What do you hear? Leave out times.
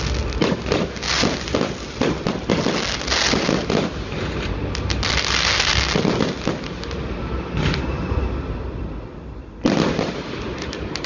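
Fireworks display: aerial shells and rockets going off in a string of sharp bangs, with hissing and crackling from bursts and fountains between them.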